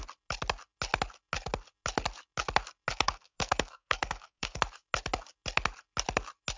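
Horse hoofbeats clip-clopping in a fast, very even rhythm: about two clusters a second, each of three or four hoof strikes, with silence between the clusters.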